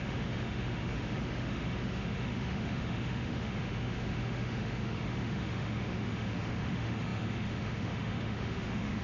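Steady drone of a DynAero MCR01 ultralight's engine and propeller in flight, heard from inside the cockpit, with a constant rush of airflow over the airframe.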